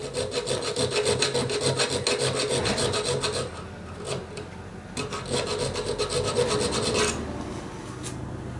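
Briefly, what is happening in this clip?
Metal being filed by hand on a small Harley-Davidson 4-speed transmission part, in three bouts of quick rasping strokes with short pauses between. The file is taking metal off so the part will fit.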